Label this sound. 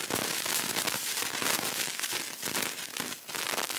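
crackling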